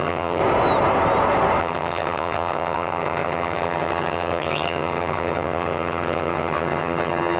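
Boeing 777-200ER's jet engines on touchdown and landing roll-out: a steady, broad rush of noise that grows slightly louder. Small birds chirp faintly over it several times.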